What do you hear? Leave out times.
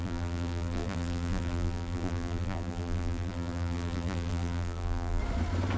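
ATV engine running steadily while riding.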